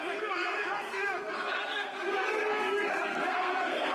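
Several men talking over one another at once in a meeting room, an unbroken tangle of voices in a heated dispute.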